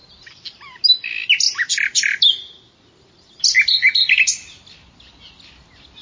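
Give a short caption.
Songbirds singing.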